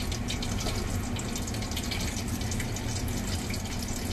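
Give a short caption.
Hot oil sizzling steadily with faint crackles as pieces of flounder coated in potato starch deep-fry.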